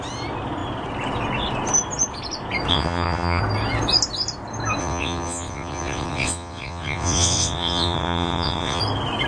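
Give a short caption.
European goldfinches and other small cage birds chirping, with many short, quick call notes.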